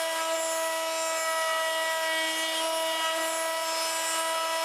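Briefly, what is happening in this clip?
Router on a homemade copy-milling machine running at a steady high speed with a constant whine, its bit cutting into a wooden lure blank.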